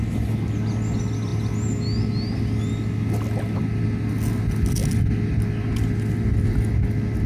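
Hooked traíra (wolf fish) splashing at the water's surface as it is brought in against the bank and gripped, with the loudest splashes about five seconds in. A few faint bird chirps early on.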